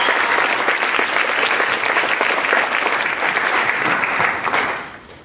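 Audience clapping, a dense patter of many hands, fading out about four and a half seconds in.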